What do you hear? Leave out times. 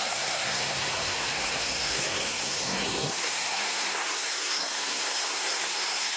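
Aircraft turbine engines running, a steady rushing noise with a thin high whine.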